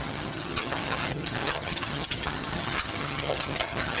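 Heavy thunderstorm rain pouring down steadily, with scattered sharp knocks of hailstones striking hard surfaces.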